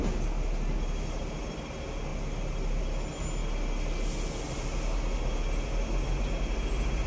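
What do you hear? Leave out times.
Double-decker electric tram running along its street track, heard from on board: a steady low rumble of wheels on rails with a thin, steady high whine through much of it.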